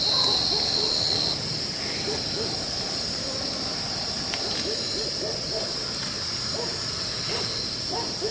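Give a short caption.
Steady high-pitched insect chorus.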